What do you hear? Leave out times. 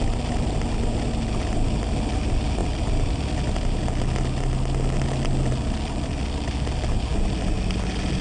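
Motorcycle engine running at road speed on a group ride, its pitch slowly rising and falling with the throttle, over a steady low rumble of wind on the microphone.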